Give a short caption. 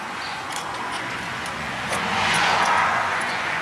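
A few small metallic clicks as a locknut is threaded by hand onto a 1/2-inch cable connector in a metal electrical box knockout.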